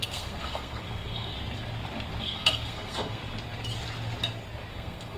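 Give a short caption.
A metal spatula stirring chunks of bottle gourd and fish curry in an aluminium pot, with irregular clinks and scrapes against the pot's side, over a steady low hum.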